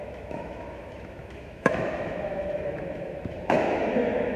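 Badminton rally: three sharp racket strikes on the shuttlecock, about a second and a half to two seconds apart, each ringing on in the echo of the hall. The first strike is the loudest.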